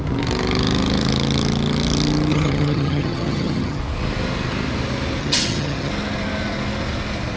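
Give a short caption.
Street traffic with heavy diesel trucks passing.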